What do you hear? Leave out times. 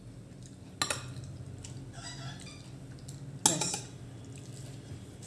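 Rice being served onto a plate: a serving spoon clinks and scrapes against the dishes.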